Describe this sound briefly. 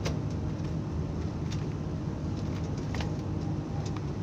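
Zebra doves shifting about in a wire cage.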